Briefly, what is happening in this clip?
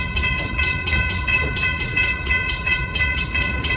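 Grade-crossing warning bell ringing steadily in rapid, even strikes, over the low rumble of a slow freight train's boxcars rolling toward the crossing.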